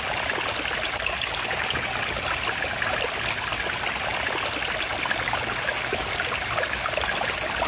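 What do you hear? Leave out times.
Small woodland stream trickling and splashing steadily, with many fine droplet ticks.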